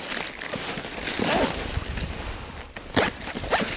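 Footsteps in snow, brushing through dry weed stalks, in uneven steps.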